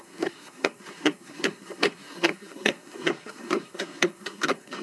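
A steady run of short, sharp clicks and taps, about two or three a second, as hands press and pat the plastic trunk sill trim and its rubber weatherstrip seal back into place.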